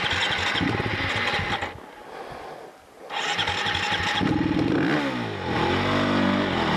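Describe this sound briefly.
Dirt bike engine being started on a steep climb.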